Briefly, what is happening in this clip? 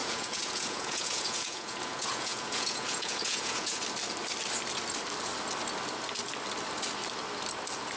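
Puppies running and playing: the metal tags on their collars jingling in quick, irregular clinks, with rustling from their movement.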